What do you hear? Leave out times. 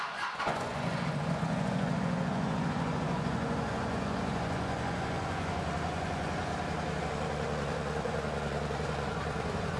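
2010 Harley-Davidson Ultra Limited's Twin Cam 103 V-twin engine. A click and a faint high whine come first.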